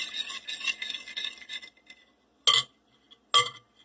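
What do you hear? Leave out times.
A metal spoon beating eggs in a glass bowl.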